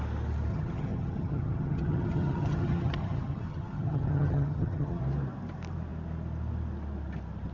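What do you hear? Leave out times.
Motorboat engine running steadily under way, a low hum with a hiss of wind and water over it.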